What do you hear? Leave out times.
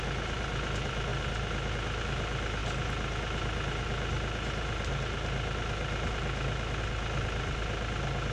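LS compact tractor's diesel engine cold-started after glow-plugging.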